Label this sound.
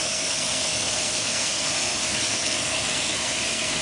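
tractor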